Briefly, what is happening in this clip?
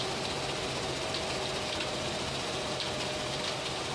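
Sand-making plant machinery running steadily: a vibrating screen and crusher giving a continuous loud mechanical din with a low hum, and scattered light ticks on top.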